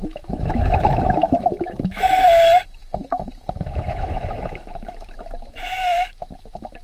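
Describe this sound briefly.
A swimmer breathing through a snorkel while face-down in the water.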